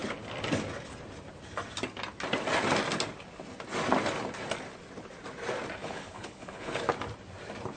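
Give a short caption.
Dry apple wood sticks clattering and knocking against each other and a plastic tray as they are tipped out of a mailing envelope and spread by hand, with the envelope rustling.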